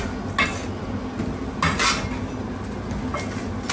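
Cleaver chopping through a whole fried chicken on a plastic cutting board: about five sharp chops at uneven intervals, the hardest right at the start.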